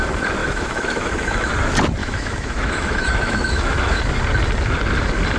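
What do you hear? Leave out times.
Mountain bike rolling fast over a rough dirt trail: a continuous rumble of tyres and rattling frame shaken into a camera on the bike, with a steady high tone underneath.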